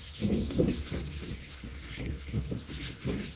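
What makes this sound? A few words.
sandpaper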